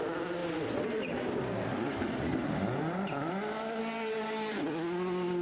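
Rally car accelerating hard, engine note climbing steadily and then dropping sharply at a gear change about four and a half seconds in before rising again, over tyre and road noise.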